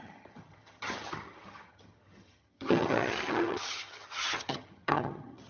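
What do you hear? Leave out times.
Scrapes and knocks of a baker's long-handled peel working a wood-fired bread oven.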